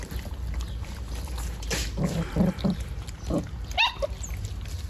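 Belgian Malinois puppies grunting and snuffling as they crowd a steel food bowl and eat, with one short high-pitched cry about four seconds in.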